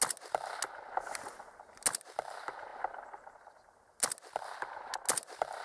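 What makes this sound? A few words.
rifle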